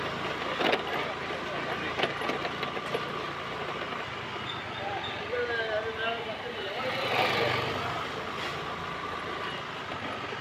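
Busy city street traffic at night: engines running steadily, with voices around the middle and a vehicle passing close, loudest about seven and a half seconds in.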